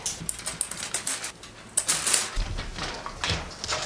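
Thick aluminium foil crinkling and crackling as it is handled, a quick run of small crackles and clicks, with a dull knock about two and a half seconds in.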